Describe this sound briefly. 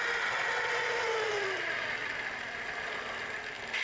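Gear and motor whine from an RC snowcat's brushed 540 electric motors driving homemade metal gearboxes, rising and falling in pitch with the throttle as the tracks work through snow. A few sharp clicks come through along the way.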